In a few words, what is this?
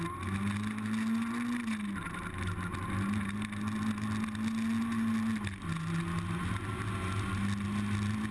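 car engine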